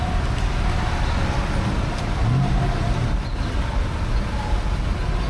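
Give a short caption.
Steady rumble of road traffic, with voices faintly mixed in.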